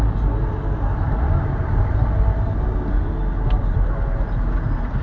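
Car driving slowly in city traffic: steady engine and road rumble heard from inside the cabin.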